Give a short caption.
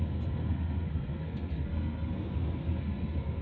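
Steady road and engine noise inside a moving car's cabin: a constant low rumble.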